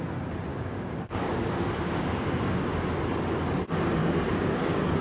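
Subway train noise from inside the carriage: a steady rumble with a low hum, broken by two brief drop-outs, about a second in and near four seconds in.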